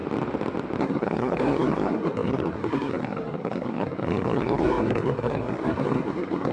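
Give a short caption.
Dense fireworks barrage: a loud, continuous mass of bangs and crackling.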